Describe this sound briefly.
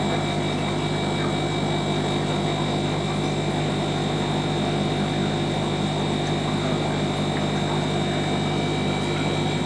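Steady mechanical hum of aquarium equipment, a low drone with a thin high whine over a constant hiss, unchanging throughout.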